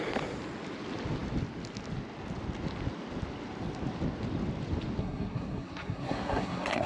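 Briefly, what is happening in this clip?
Wind buffeting the microphone in a steady low rumble.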